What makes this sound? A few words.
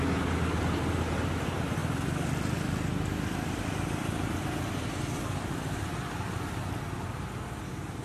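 car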